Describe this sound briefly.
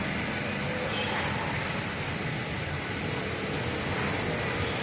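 Heavy cyclonic storm wind blowing steadily, an even rushing noise with a low rumble, with faint traffic sounds under it.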